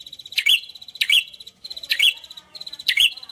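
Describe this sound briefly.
Ashy tailorbird (prenjak kepala merah) calling.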